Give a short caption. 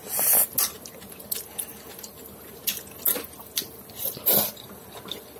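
Wide rice noodles being slurped from a bowl of noodle soup.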